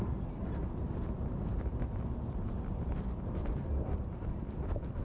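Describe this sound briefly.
Las Vegas Monorail train running, heard from inside the car: a steady low rumble and rushing noise with a few small clicks and knocks.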